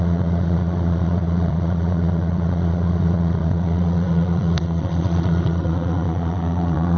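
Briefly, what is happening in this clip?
Mazda RX-7's engine idling steadily on a 35-degree cold start, on the owner's own MegaSquirt tune.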